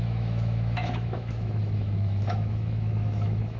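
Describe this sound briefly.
Amphibious excavator's diesel engine running steadily under work, with a few sharp knocks from the working machine.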